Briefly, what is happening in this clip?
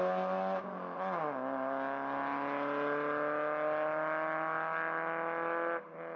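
2003 Honda Civic EX's D17A2 1.7-litre four-cylinder, running an Invidia catback, a DC 4-2-1 race header with no catalytic converter and an AEM cold air intake, accelerating hard.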